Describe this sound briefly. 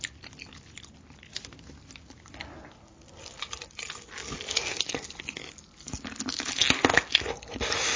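Close-up eating sounds of a spicy sauced fried chicken drumstick.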